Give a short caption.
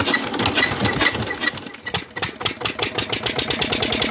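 Petter diesel engine picking up speed: a few scattered metallic clicks.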